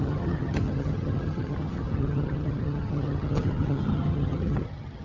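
A steady low rumble with a few light taps, cutting off suddenly about four and a half seconds in.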